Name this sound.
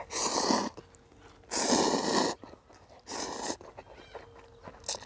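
noodle slurping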